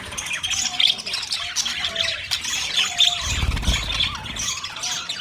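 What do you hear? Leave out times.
A flock of budgerigars chattering continuously, with many overlapping sharp chirps and squawks.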